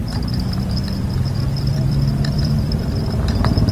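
Insects chirring in a steady, high, pulsing trill, over a low steady hum that fades out near the end.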